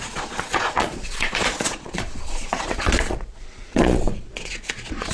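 Board game cards and cardboard components handled in the box: a run of small rustles and taps, with a sharper knock at the start and another about three and a half seconds in.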